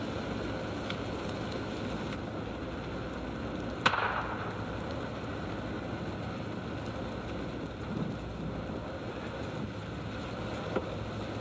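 A large wood-framed building burning: a steady rushing noise with scattered sharp cracks and pops, one much louder crack about three and a half seconds in.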